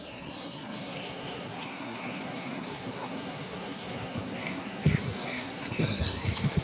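Outdoor woodland ambience: a small bird repeats quick falling chirps over a steady background hiss. From about four and a half seconds in comes a run of low, irregular thumps.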